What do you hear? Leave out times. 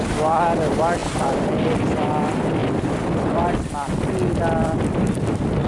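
Steady wind buffeting the microphone, mixed with the wash of surf breaking on a pebbly beach.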